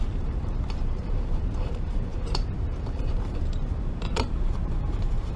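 A few light metallic clicks and taps as steel bolts and pump parts are handled, over a steady low background hum. The clearest click comes about four seconds in.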